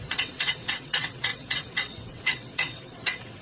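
Metal utensil tapping sharply against a wok, about three clicks a second with a metallic ring, as minced garlic is knocked off into the pan. Near the end, frying sizzle rises as the garlic hits the hot melted butter.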